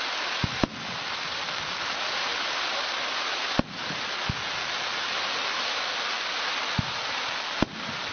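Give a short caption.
Fireworks display.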